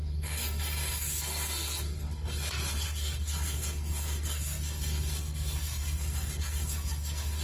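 A cloth rag dampened with brake cleaner rubbing over the face of a new slotted brake rotor in soft, repeated wiping strokes, cleaning off the anti-rust oil residue. A steady low hum sits underneath.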